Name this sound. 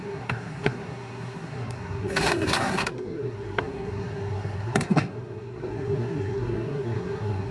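impact wrench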